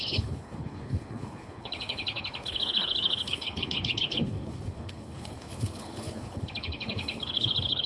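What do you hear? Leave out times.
Small songbirds calling.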